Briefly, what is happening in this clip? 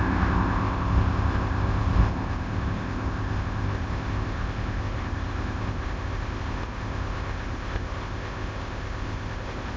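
Cessna 172P's four-cylinder Lycoming engine and propeller droning steadily at cruise power in level flight.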